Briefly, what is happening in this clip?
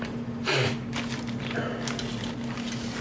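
Clear plastic kit bag crinkling and rustling as a plastic parts sprue is handled.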